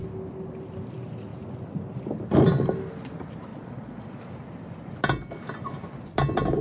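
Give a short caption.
Peeled potatoes being tipped off a tray into a metal enamel bowl.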